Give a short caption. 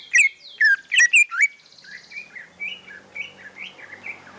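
Lesser green leafbird (cucak ijo mini) calling.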